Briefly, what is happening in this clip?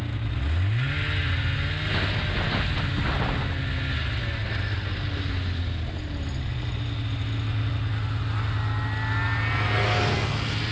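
Snowmobile engine running steadily at trail speed.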